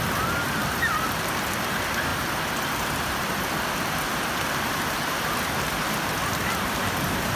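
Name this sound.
rain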